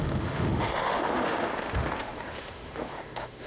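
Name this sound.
ice skates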